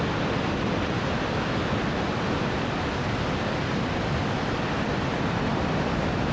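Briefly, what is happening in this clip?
Steady wash of large ocean waves breaking and whitewater rushing, heard from the shore.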